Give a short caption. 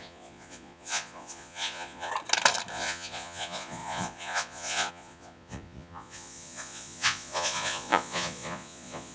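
Fidget spinners clicking and clattering as they are handled and set down on a wooden table, with stretches of plastic packaging crinkling as a package is torn open.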